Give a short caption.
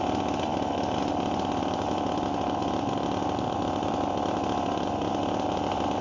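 Romet CRS 125 dirt bike's 125 cc single-cylinder four-stroke engine running under way off-road, rising and falling in pitch as it is revved through the throttle and gears.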